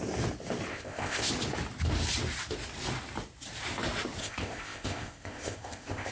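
A heavy woven sack of maize flour being lifted and carried indoors: irregular rustling, scuffs and footsteps, with a heavier thump about one and a half seconds in.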